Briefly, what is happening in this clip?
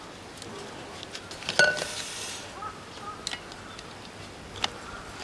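Steel tyre levers clinking and knocking against a spoked motorcycle wheel's rim and spokes while a knobby tyre's bead is levered over the rim.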